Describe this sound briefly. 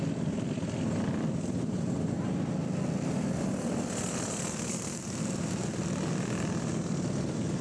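Several racing go-kart engines buzzing steadily at speed.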